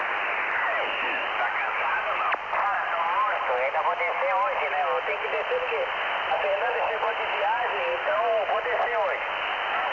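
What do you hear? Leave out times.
Shortwave single-sideband reception on a Kenwood HF transceiver: a steady hiss of band noise.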